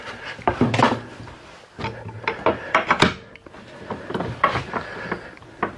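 A metal bar clamp being set and tightened across glued-up wooden boards: scattered wooden knocks and metal clicks, with a quick cluster of sharp clicks around the middle and a sharp knock at the end.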